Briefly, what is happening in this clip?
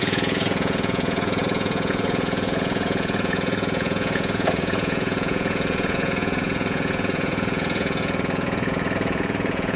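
Small petrol engine running steadily at an even speed, with no change in pitch.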